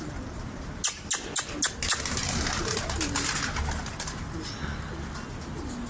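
Five sharp claps about a second in, roughly four a second, followed by a couple of seconds of softer flutter. Domestic pigeons coo faintly throughout.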